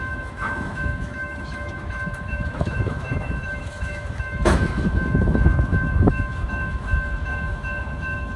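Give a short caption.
Covered hopper cars of a freight train rolling past at a grade crossing.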